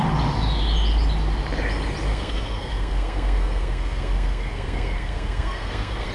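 Outdoor background: a low steady rumble with faint bird chirps about half a second in and again near the end.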